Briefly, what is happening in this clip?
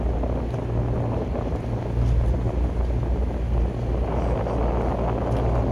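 Motorboat's outboard engine running steadily, a low hum under wind rumbling on the microphone.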